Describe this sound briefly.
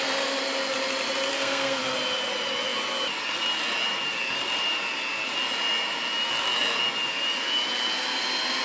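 Cuisinart electric hand mixer running steadily, a motor whine with its beaters churning a thick cheese mixture in a glass bowl.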